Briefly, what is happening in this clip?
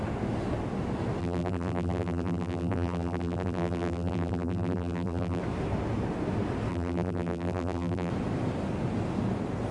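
Steady rushing noise of a ship moving through sea ice, mixed with wind on the microphone.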